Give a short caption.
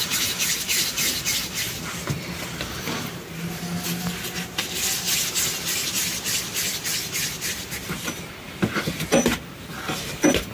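Hands working soft yeast dough on a floured wooden board: soft rubbing and stretching of the dough.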